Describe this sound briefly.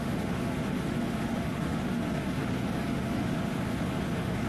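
A sailboat's engine running steadily as the boat motors along, an even low hum that does not change.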